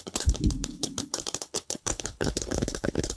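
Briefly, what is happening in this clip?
Fingers tapping rapidly on a plastic shaker bottle, a fast, even patter of light taps.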